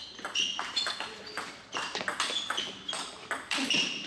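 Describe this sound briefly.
Table tennis rally.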